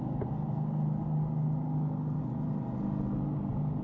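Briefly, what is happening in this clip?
Electric go-kart's simulated engine sound, a steady pitched hum over a low rumble.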